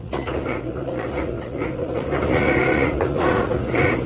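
Plastic scoring tool drawn along the groove of a paper trimmer with its blade removed, creasing envelope paper: a faint, steady scraping with paper rustling, a click just after the start and a slightly louder stretch a little past halfway.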